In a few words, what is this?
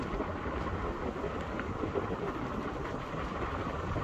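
vehicle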